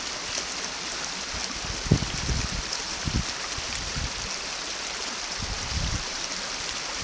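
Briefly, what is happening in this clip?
Shallow, stony stream running, a steady rushing hiss.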